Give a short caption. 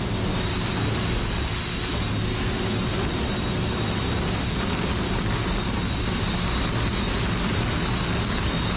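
A wind machine built from several electric ducted fans runs steadily. It gives a constant high whine over a loud rush of blown air.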